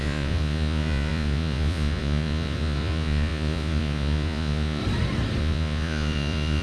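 Volvo B9TL double-decker bus's six-cylinder diesel engine idling at a standstill, a steady low rumble heard from inside the upper deck, with a few faint high chirps over it.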